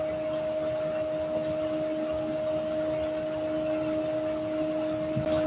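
A steady low hum with two constant tones over a faint even hiss; no speech.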